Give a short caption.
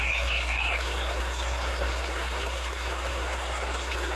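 Water trickling and running steadily.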